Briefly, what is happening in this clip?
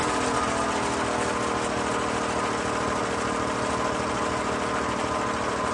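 Garden wood shredder running steadily.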